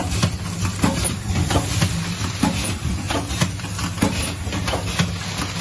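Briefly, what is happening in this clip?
Ultrasonic drip-coffee bag packaging machine running: a steady low motor hum under a hiss.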